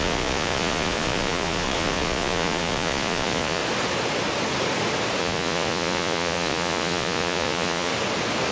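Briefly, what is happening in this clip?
Churning whitewater rushing steadily, an even, unbroken hiss of turbulent water.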